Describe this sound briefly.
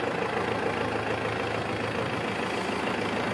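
New Holland TD5010 tractor's four-cylinder diesel engine idling steadily.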